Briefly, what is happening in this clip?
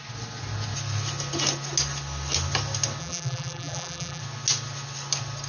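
Sharp, irregular clicks and taps from hands working the motorcycle's gear-shift lever and its rubber peg.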